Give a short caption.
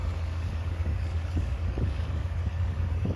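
1967 John Deere 4020 tractor engine running steadily while pulling a plow, a constant low drone.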